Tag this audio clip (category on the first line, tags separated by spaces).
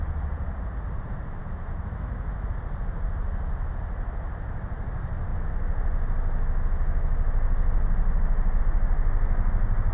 Soundscapes > Nature
raspberry-pi phenological-recording alice-holt-forest natural-soundscape soundscape meadow field-recording nature